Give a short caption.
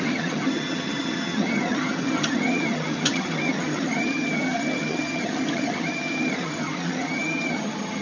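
Prusa i3 3D printer printing: its stepper motors sing in short rising and falling tones as the print head moves back and forth, over a steady hum. A few sharp ticks come through now and then.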